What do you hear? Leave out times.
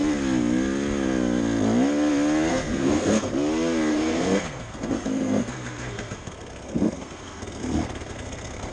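Enduro motorcycle engine heard from on the bike, running under load on a rough dirt trail.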